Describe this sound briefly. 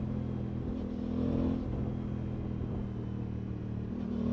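Aprilia Tuono 660's parallel-twin engine running under way, heard from the rider's seat.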